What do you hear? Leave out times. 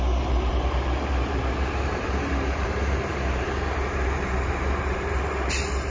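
Diesel engines of a Cat excavator and a dump truck running steadily during loading, with a deep drone throughout.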